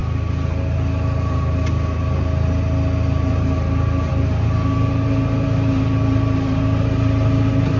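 Massey Ferguson 7615 tractor's engine running steadily under load, heard from inside the cab, with a steady hum that firms up slightly about halfway through.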